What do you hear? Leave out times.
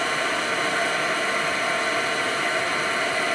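A steady whirring hiss with several constant tones in it, holding an even level without a break.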